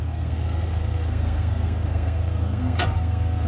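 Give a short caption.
Cat 320GC excavator's diesel engine running under load.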